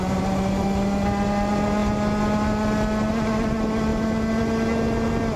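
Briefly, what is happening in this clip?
Junior Rotax 125cc two-stroke kart engine heard from on board at race pace. The pitch climbs in one long unbroken rise down each straight.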